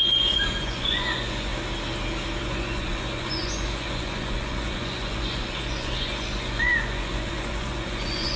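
A few faint, short bird chirps, spaced several seconds apart, over a steady low background hiss.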